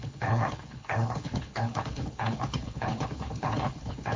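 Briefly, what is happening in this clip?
Wooden treadle spinning wheel running steadily.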